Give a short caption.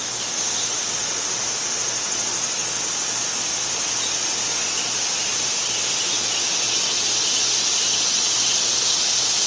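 Steady, high-pitched chorus of insects, an unbroken summer hum with no clear pulse.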